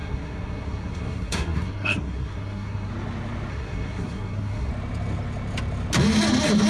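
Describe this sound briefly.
The truck engine idles steadily.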